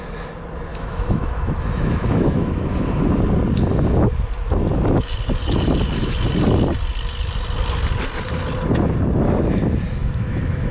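Wind buffeting the microphone of a camera on a moving bicycle: an uneven low rumble that swells and drops, with a couple of brief lulls.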